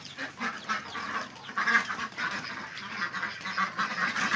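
A flock of domestic Vietnamese ducks quacking over and over, many short calls overlapping.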